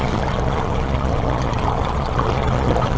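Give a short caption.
Water sloshing and splashing against a boat's hull as a small black marlin is held alongside at the surface to revive it before release. A steady low hum from the boat's engine runs underneath.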